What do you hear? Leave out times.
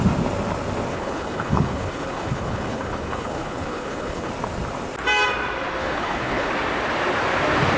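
Steady road and wind noise from a moving vehicle.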